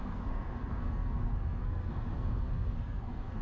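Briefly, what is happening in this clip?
A vehicle driving on city streets: a steady low rumble of engine and road noise.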